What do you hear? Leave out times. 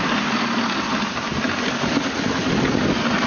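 Steady rushing noise of a moving dog sled: wind buffeting the microphone over the hiss of the sled runners on snow.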